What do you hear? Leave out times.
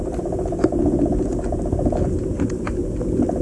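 Underwater ambience in shallow harbour water: a muffled low rush of moving water with frequent small crackling clicks scattered throughout.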